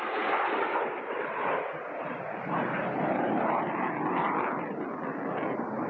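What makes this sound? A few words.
jet engine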